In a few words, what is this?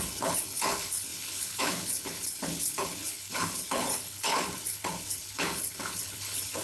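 stir-frying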